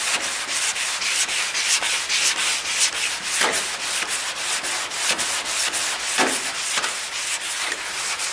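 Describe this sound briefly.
Body filler on a steel panel being hand-sanded with a sanding block.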